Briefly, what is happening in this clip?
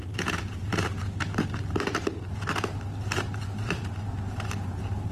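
Hard ice being bitten and chewed: a run of sharp, crisp crunches over a steady low hum.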